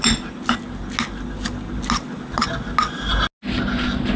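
Metal spoon stirring a moist mixture of pounded jackfruit seeds and oil in a ceramic plate, clinking against the plate about twice a second. The clinks stop about three and a half seconds in.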